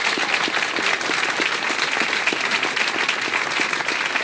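Studio audience applauding, many hands clapping at a steady level.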